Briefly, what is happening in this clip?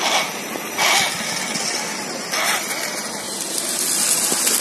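Radio-controlled rock crawler climbing rock: a faint electric motor and gear whine, with the tyres scraping and knocking against the stone in short bursts.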